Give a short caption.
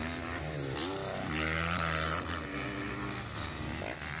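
Several motocross dirt bikes riding around the track, their engines revving up and down without a break. The overlapping engine notes rise and fall as the riders accelerate and back off.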